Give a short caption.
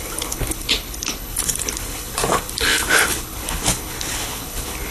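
Close-miked eating sounds: chewing and handling of a candy hairbrush, with scattered crackles and sharp clicks.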